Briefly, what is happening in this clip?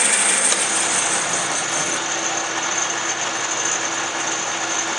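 Metal lathe running steadily with the tool turning the part.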